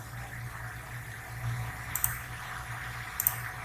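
Two short doubled clicks of a computer mouse, about a second apart, over a steady low hum and faint hiss.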